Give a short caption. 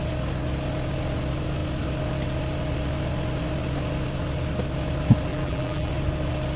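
Honeybees buzzing steadily around a freshly exposed feral hive in a wall cavity, with a few faint clicks.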